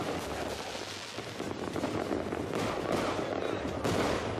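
Fireworks and firecrackers going off in rapid, overlapping pops and crackles, with a few louder bangs about three and four seconds in.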